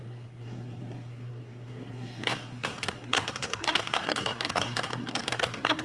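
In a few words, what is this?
blender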